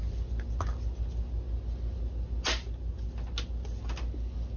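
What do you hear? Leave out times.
Screwdriver work on a DLP projector's plastic bottom case.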